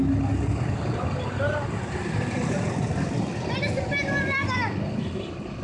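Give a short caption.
A steady low engine-like rumble, like traffic, with indistinct background voices.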